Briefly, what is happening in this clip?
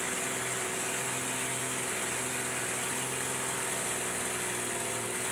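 Piston engine and propeller of an aerobatic monoplane running hard, heard from inside the cockpit with a rush of air noise. The engine note dips and recovers several times as the plane works through its manoeuvres.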